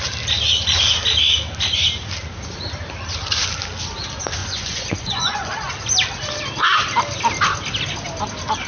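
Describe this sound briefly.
Domestic hen calling.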